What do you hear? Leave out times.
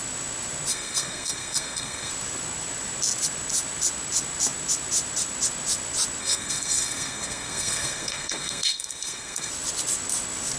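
Letraset Promarker alcohol markers being handled and stroked on card: scattered sharp clicks and short runs of quick, light scratching strokes, over a faint steady high whine.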